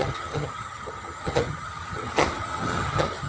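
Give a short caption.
Irregular knocks and clatter of plastic and sheet-metal parts being handled on the chassis of a Carrier window-type air conditioner, a dozen or so sharp knocks.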